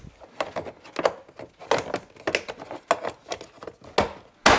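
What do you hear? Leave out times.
Hard plastic clicks and knocks from a Toyota Tacoma's interior door trim panel as the window switch is snapped back into the armrest and the panel is worked onto its clips.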